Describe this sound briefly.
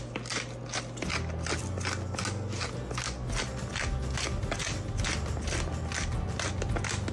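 Wooden spatula scraping and knocking in an enamelled Dutch oven of thick stew.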